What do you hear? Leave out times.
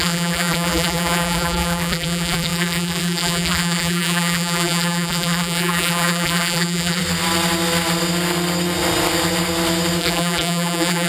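Multirotor drone's electric motors and propellers whining steadily close to the microphone, the pitch wavering slightly.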